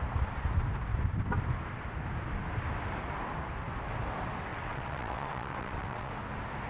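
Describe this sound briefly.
Night-time city street ambience.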